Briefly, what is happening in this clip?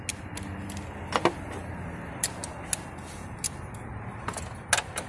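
Scattered metal clicks and taps of a battery terminal clamp being handled and seated on a car battery post.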